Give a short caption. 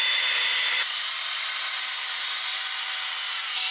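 Bondi Boost blowout brush, a hot-air styling brush, running loudly.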